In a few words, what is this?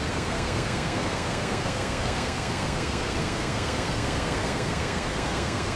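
waterfall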